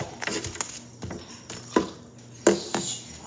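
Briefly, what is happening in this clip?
Headbands and hair accessories being shuffled around on a tabletop: rustling and handling noise with several sharp knocks.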